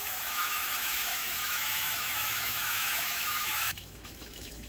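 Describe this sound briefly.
Garden hose spray nozzle shooting water against the steel of an offset smoker's cooking chamber and firebox, a steady hiss of spray.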